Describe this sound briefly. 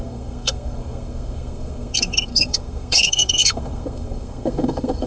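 Lesser kestrels calling in the nest box: four short bursts of rapid, high chattering trills.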